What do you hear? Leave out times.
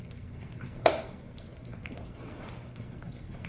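Doberman licking and chewing a piece of raw turkey on a tile floor: wet smacking and lapping with scattered clicks. One sharp knock.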